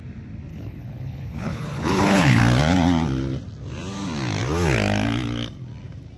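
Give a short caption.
Motocross bike engines revving hard through the turns, the pitch rising and falling with the throttle.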